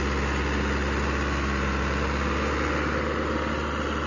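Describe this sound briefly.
Massey Ferguson 385 tractor's diesel engine running steadily while working a super seeder.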